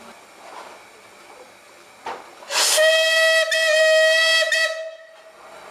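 The steam whistle of SR Merchant Navy class locomotive 35028 Clan Line blown once, for about two and a half seconds: a rush of steam, then a single steady note that wavers slightly twice before it stops.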